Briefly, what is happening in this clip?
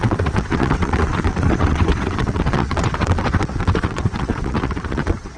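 Wind rushing and buffeting through an open car window at highway speed, with the car's road noise underneath.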